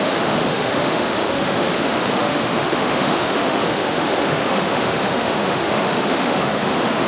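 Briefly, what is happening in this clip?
Iguazu Falls: a great mass of water falling and crashing, a loud, steady rushing noise with no let-up.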